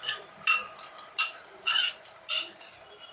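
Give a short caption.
A utensil clinking and scraping against a ceramic bowl and a nonstick frying pan as spice paste is scraped out of the bowl into the pan. There are about fifteen sharp, irregular taps.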